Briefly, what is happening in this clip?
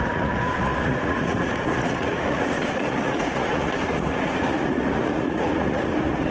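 Tatra T3 tram running along its line: a steady rumble and rattle of the car, with wheels clicking now and then over rail joints.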